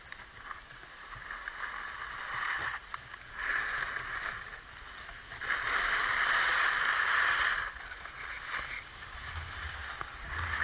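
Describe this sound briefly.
Packed snow hissing and scraping under a rider sliding downhill, swelling in three long surges.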